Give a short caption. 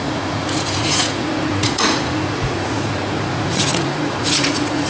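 Carbon sections of a Shimano 5H telescopic hand fishing pole being pulled apart and laid down on a wooden table: irregular clicks, knocks and light clatter, some in quick clusters. A steady low hum runs underneath.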